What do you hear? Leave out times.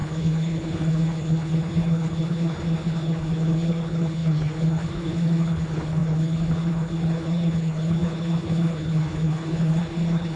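The motors and propellers of a 3DR X8 coaxial octocopter hum steadily, heard through the camera riding on the drone, with the pitch shifting a little as the motor speeds change.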